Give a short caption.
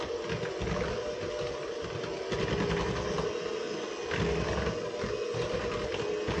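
Electric hand mixer running steadily, its beaters working through cake batter in a bowl. The motor gives a steady hum, with scattered short clicks throughout.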